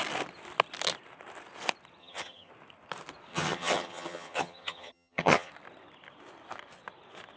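Dry leaves and bamboo twigs crunching and crackling in irregular bursts, with several sharp snaps; the sound cuts out for a moment about five seconds in.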